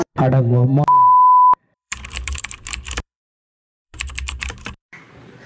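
A man talking is cut off about half a second in by a loud, steady, high beep lasting well under a second: an edited-in censor bleep. Then come two short stretches of rapid clicking like keyboard typing, separated by dead silence, and faint room tone near the end.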